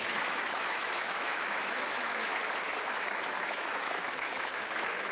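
Audience applauding at the end of a dance. The clapping starts abruptly and holds steady.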